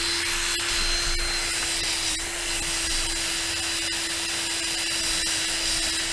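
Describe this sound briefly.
Electric drill running at a steady speed, spinning a 3M headlight-restoration sanding pad against a plastic windscreen.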